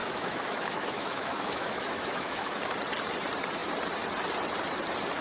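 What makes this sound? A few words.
rain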